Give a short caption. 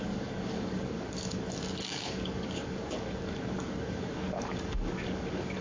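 Grapefruit being pulled apart by hand over a bowl.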